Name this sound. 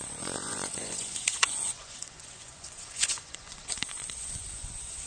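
plant snapping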